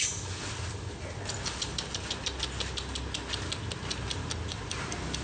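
A baby macaque gives a short, shrill squeal that drops in pitch at the start. It is followed by a run of faint, rapid clicks, about five a second.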